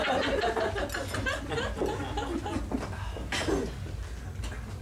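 Audience laughing, loudest at the start and dying down over the next few seconds.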